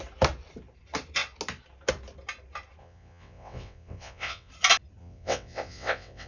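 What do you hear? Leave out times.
Kitchen knife cutting red cabbage on a wooden cutting board.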